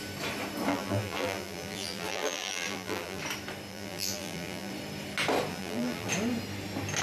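Rummaging through a kitchen cupboard full of spice jars: a cupboard door sliding and a string of separate knocks and clinks as jars are moved about, the loudest about two seconds in, over a steady low hum.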